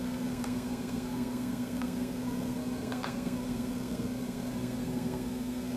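Steady low hum in a small room, with a few faint, light clicks from the soldering iron tip and wire being worked on a circuit-board solder pad.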